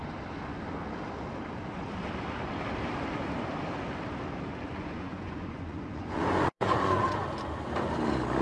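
DUKW amphibious truck driving: a steady vehicle noise, then after a brief cut about seven seconds in, the engine running louder with a steady pitch that rises for a moment.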